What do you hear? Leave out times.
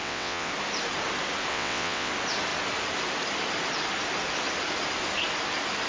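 Steady rain falling on foliage: a dense, even hiss of drops, with a few brief high, falling chirps now and then.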